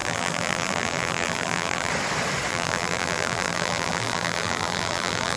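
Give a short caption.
Small stream waterfall.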